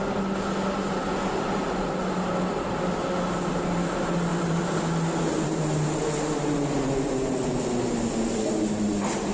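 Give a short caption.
Moscow Metro 81-717.5M subway train running into a station and braking to a stop, its traction motors whining in several tones that fall in pitch as it slows, over the rumble of wheels on rail.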